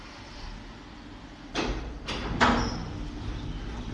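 Ceccato Antares rollover car wash running, heard from inside the car: a low steady hum, then about two seconds in three swishes of the red-and-white side brushes sweeping against the car, the third the loudest.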